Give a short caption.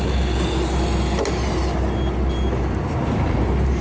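Boat engine running with a steady low hum.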